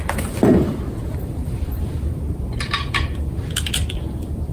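A sharp thump about half a second in, then soft rustling and a few light clicks as papers are picked up and handled.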